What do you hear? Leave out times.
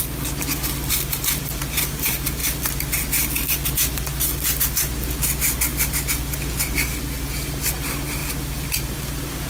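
Kitchen knife peeling the skin off a daikon radish in one thick band as the radish is turned against the blade, giving faint, scratchy crackles of the blade cutting crisp flesh.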